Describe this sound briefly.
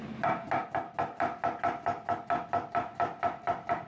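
Kitchen knife chopping carrots into thin strips on a wooden cutting board.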